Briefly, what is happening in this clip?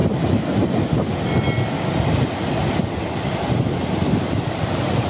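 A small twin waterfall, two streams pouring over rock ledges into a rock pool and spilling down a low cascade, makes a steady, loud rush of falling water.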